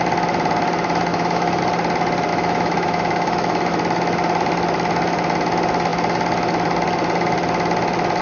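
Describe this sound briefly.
Steady mechanical whirring and rattle of a Super 8 film projector running, an even drone that does not change.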